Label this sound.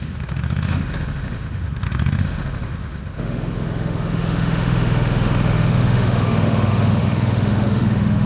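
ATV engine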